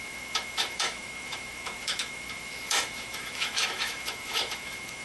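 Screwdriver turning out a screw from a computer case's metal crossbar: irregular light clicks and ticks of the tip working in the screw head, the loudest click about two and a half seconds in.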